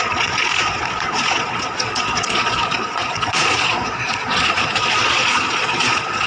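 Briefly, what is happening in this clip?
Plastic courier mailer crinkling and tearing as hands pull it open, with many sharp crackles of the plastic throughout.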